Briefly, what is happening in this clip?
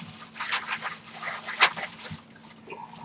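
Tissue paper and tape crinkling and tearing as a heavily taped package is pulled at by hand.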